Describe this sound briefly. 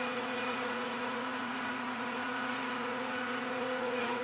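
Countertop blender motor running at a steady speed, grinding dry shelf-life boilies into a fine powder.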